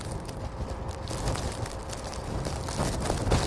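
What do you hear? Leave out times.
Blizzard wind buffeting the microphone in loud gusts, over the running of a diesel locomotive crawling through deep snow.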